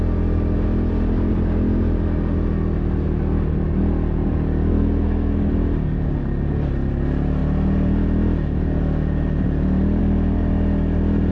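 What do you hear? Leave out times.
A motor vehicle engine running steadily while under way.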